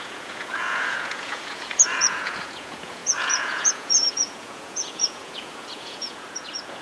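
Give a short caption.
Wild birds calling.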